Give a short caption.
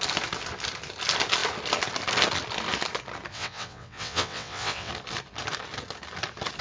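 Potato chips tumbling out of a crinkly snack bag into a ceramic bowl.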